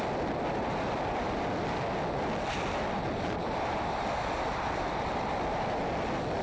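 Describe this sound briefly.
Loud, steady rush of freefall wind on a skydiving camera's microphone, strongest in the low range.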